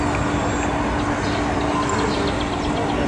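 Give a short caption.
Distant ATR 72-600's Pratt & Whitney PW127M turboprops and propellers giving a steady drone with a constant hum as the airliner climbs away after takeoff. Small birds chirp briefly now and then over it.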